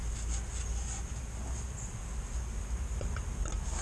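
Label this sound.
screwdriver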